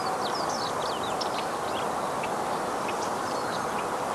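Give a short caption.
Small birds chirping, short high calls scattered throughout, over a steady background hiss.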